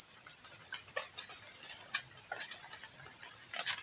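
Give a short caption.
A loud, high-pitched insect chorus trilling steadily in tropical rainforest.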